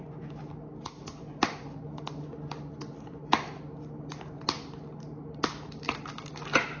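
Plastic clicks and crackles from a cream cheese tub being handled and its snap-on lid pried off. About a dozen sharp snaps come irregularly from about a second in, with the loudest near the end.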